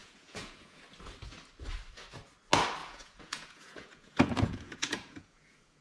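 Motor oil bottles being picked up and handled: scattered plastic clicks and knocks, with two louder thumps about two and a half and four seconds in.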